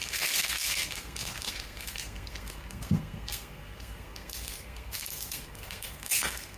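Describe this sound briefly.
Foil trading-card booster packs crinkling as they are handled and cut open with scissors: scattered short snips and rustles, with a few longer crinkles.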